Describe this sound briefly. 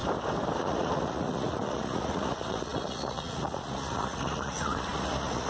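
Wind buffeting the microphone of a moving vehicle, mixed with road rumble.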